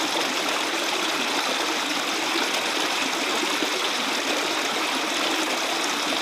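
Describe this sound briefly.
Shallow rocky creek running over stones and a small cascade.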